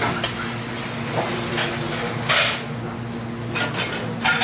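Veal sorrentina sizzling in a sauté pan as fresh tomato sauce is spooned over it, with a metal spoon scraping and knocking against the pan. There is a sharp knock about halfway through and a short clatter near the end, over a steady low hum.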